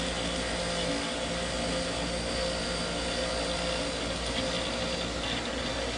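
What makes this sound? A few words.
wire wheel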